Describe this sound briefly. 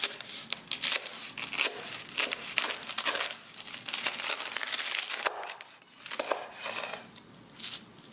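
A knife sawing through crisp, sugar-glazed baked puff pastry sheets for mille-feuille.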